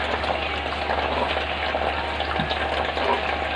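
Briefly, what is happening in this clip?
Water trickling and splashing steadily from the spouts of a homemade plastic-bottle tabletop fountain into the basin below, with a steady low hum underneath.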